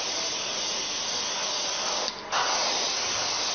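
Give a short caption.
Airbrush spraying paint at about 2 bar.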